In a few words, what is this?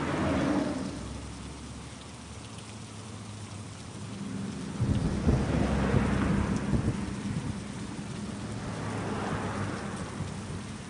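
thunderstorm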